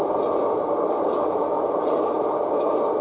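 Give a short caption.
Sound decoder of an O gauge model Class 33 diesel locomotive playing a steady diesel engine sound through its small speaker.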